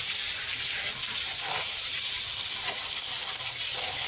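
Jet of water from a garden hose spraying onto a motorbike's front wheel and the wet concrete around it, a steady spray with small irregular splashes.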